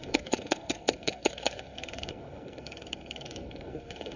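An airsoft rifle firing a quick string of about eight sharp shots, roughly six a second, in the first two seconds.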